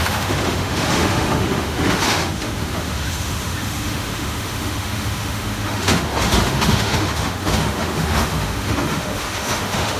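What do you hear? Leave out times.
Komatsu PC450 hydraulic excavator's diesel engine running steadily under load as it digs, with several bursts of rock scraping and clattering as the bucket tears into broken rock and dumps it into a truck.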